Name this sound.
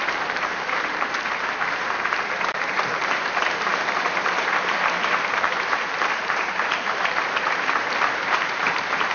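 applause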